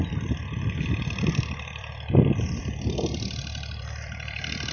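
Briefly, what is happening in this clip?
Open-air ambience with wind buffeting the microphone in low thumps and faint distant voices.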